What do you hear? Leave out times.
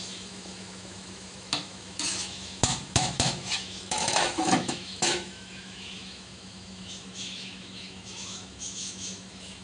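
A metal spoon stirring and scraping boiling rice in a large aluminium pot, with many clinks and knocks against the pot, before the pulao is covered to go on dum.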